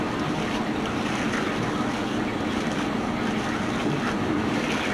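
A spatula stirring and scraping thick cookie dough, chunky with chopped walnuts and coconut flakes, around a glass mixing bowl, a soft continuous scraping and rustling.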